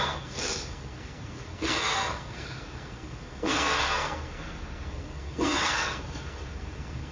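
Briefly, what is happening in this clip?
A woman breathing hard in time with push-up reps.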